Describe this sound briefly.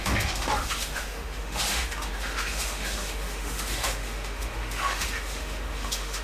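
Ceramic bowls and dishes clinking and knocking against each other and the stainless steel sink as they are washed by hand with a sponge, with soapy water sloshing. A steady low hum runs underneath.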